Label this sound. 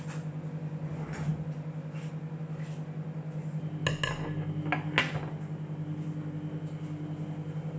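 appliance hum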